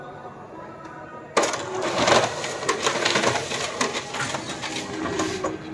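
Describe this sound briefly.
Canon imageRUNNER ADVANCE 4545i copier starting a copy job: a couple of short clicks.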